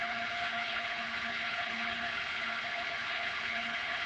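Steady hiss with a constant low hum tone and a higher hum tone: the open line of the launch communications loop, no one talking on it.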